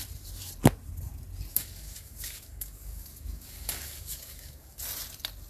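Leaves and stems being snapped off a leafy plant by hand, with foliage rustling: one sharp snap about a second in, then a few quieter snaps.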